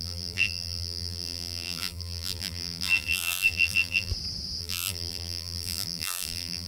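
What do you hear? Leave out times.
Steady high-pitched drone of forest insects.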